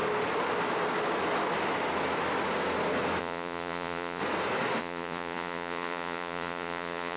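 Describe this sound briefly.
JR Kyushu 'Aso Boy' KiHa 183 series diesel railcar train running slowly along the platform, a steady mix of diesel engine running and wheels on the rails.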